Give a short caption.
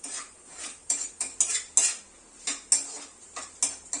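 Steel spatula scraping and clinking against a kadhai while stirring cashew and almond pieces roasting in ghee.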